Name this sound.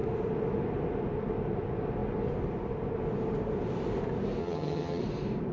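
turn signal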